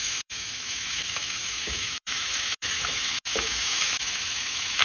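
Marinated chicken drumsticks sizzling steadily in hot olive oil in a cast iron skillet as they are laid in one by one to sear. The sizzle cuts out briefly several times.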